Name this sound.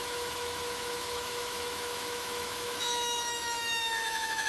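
router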